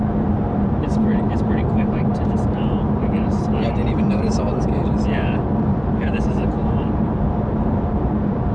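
Nissan GT-R R35's twin-turbo V6 and tyres heard from inside the cabin while cruising at freeway speed: a steady drive noise with a constant low hum.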